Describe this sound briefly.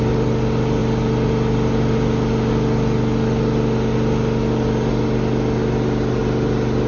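Steady, loud drone of a passenger ferry's engine-room machinery, several hum tones layered together.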